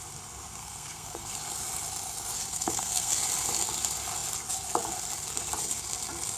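Thick pumpkin halwa sizzling in a spoonful of just-added ghee in a pan while it is stirred with a wooden spatula. The sizzle grows louder about a second in, with a couple of light spatula knocks against the pan.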